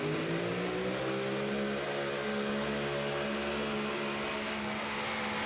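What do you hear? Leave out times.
Super modified 4WD pulling truck's engine running hard under load, its pitch slowly climbing as it drags the sled.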